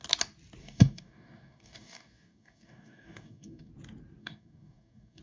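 Handling noises of a clear plastic coin capsule: a brief rustle and a sharp knock about half a second in, then scattered light clicks as the capsule is moved and set down on its stand.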